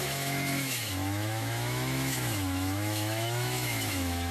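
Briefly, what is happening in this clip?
Small petrol engine of a handheld cutting tool running hard, its note dropping and recovering again and again as it takes load.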